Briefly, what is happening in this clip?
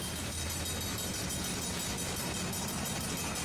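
Freight cars rolling slowly through a grade crossing, a steady low rumble with wheel clatter, while the crossing's Griswold mechanical bell rings continuously.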